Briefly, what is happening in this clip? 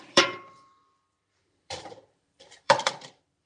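Kitchenware being moved and set down on a wooden counter: the roasting pan slid aside and a plastic citrus juicer put down.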